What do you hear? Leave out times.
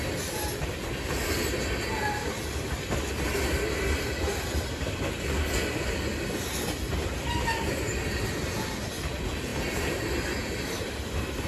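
Freight train of tank cars rolling steadily past: continuous rumble and clatter of steel wheels on the rail, holding even throughout.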